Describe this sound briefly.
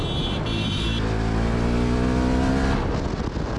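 Motorcycle engine under way with wind rushing over the microphone.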